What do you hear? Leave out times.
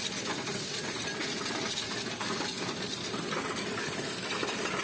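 Coins clattering and clinking without a break as they are fed from the tray into a coin-counting kiosk and run through its sorter, over the steady hum of the machine.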